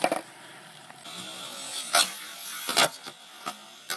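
Skateboard clacking on asphalt: a quick cluster of pops and landing slaps right at the start, then two sharp clacks under a second apart in the middle, and a few lighter knocks near the end.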